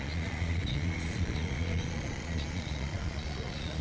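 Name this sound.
construction site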